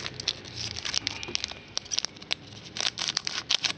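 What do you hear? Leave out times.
Foil wrapper of a Donruss Soccer trading-card pack being torn open and crinkled by hand: irregular clusters of sharp crackles.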